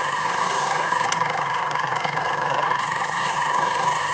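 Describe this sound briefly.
Airbrush spraying paint in short hissing bursts with pauses.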